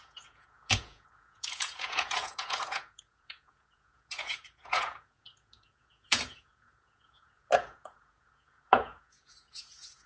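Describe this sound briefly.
Handling noises: paper rustling and crinkling as the parchment ointment paper is gathered off the work board, with light clicks and taps from a plastic ointment jar and its lid. A faint steady high tone sits underneath.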